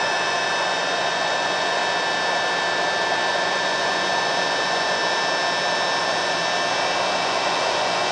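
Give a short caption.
Electric heat gun with a reducer nozzle running on its low fan speed.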